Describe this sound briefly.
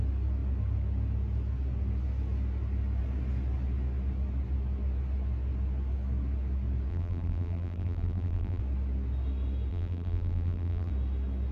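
A small motor humming steadily at a low pitch.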